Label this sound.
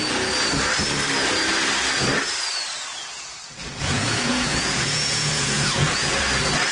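drill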